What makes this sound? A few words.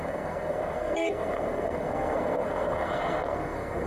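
car horn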